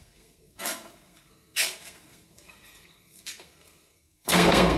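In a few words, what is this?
boom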